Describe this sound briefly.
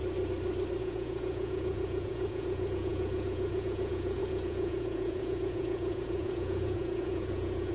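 Land Rover Freelander's 1.8 K-series four-cylinder petrol engine idling with a steady hum. The idle is rough, which the technician puts down to a faulty camshaft position sensor sending the injectors into group fire.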